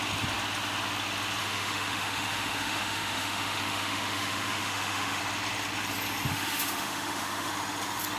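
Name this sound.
hum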